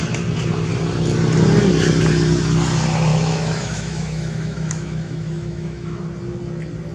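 A motor vehicle's engine running steadily, swelling louder about one and a half seconds in and slowly fading away, with one sharp click about five seconds in.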